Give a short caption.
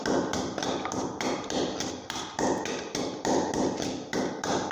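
Wooden pestle pounding in a wooden mortar, crushing garlic cloves with sugar and spice.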